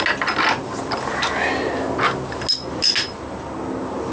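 Sharp metallic clinks and taps from a small steel workpiece and a machine vise being handled, a dozen or so separate knocks, the loudest pair about three seconds in, over a faint steady hum.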